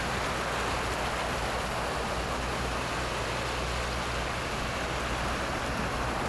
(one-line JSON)
{"title": "頭城鎮外澳里, Yilan County - In the beach", "date": "2014-07-29 15:05:00", "description": "In the beach, There are boats on the distant sea, Hot weather, sound of the waves\nZoom H6 MS+ Rode NT4", "latitude": "24.89", "longitude": "121.85", "timezone": "Asia/Taipei"}